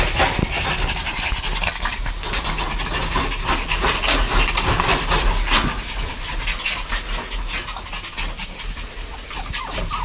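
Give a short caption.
Dog panting steadily, with scattered light clicks and taps.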